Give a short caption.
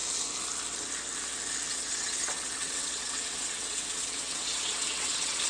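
Ground beef sizzling in pooled grease on an open George Foreman contact grill.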